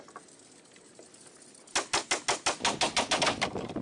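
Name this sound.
hammer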